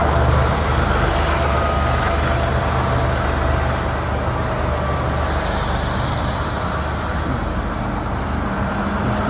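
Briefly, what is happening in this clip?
Diesel-electric helper locomotives shoving a heavy freight train up a steep grade under hard pulling: a deep, steady engine drone with wheel and rail rumble. It slowly fades as the locomotives pull away.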